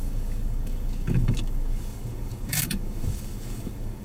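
Steady low hum inside a car cabin, with a short sharp knock near three seconds in, the loudest sound here, and a softer rustle about one and a half seconds in.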